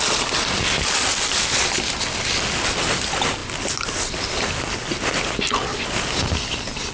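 Close-miked chewing and mouth sounds of a man eating, with scattered small clicks and soft rustles that come and go.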